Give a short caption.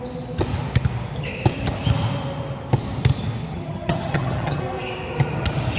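Indoor volleyball in play: scattered sharp hits and bounces of the ball, with short high squeaks from players' shoes on the court floor, over a steady low hum of the hall.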